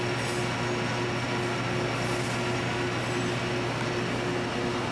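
Metal lathe running with the workpiece spinning in the chuck: a steady machine hum with a tone that pulses about three times a second. A few faint light ticks come from the boring bar brushing burr inside the bore as it is fed in to touch off.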